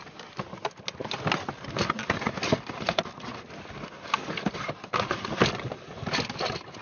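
Cardboard toy box and plastic packaging being handled and twisted, with irregular crackling and knocking as a boxed action figure is worked loose.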